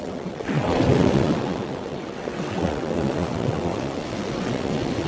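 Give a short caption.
Rough sea with strong wind.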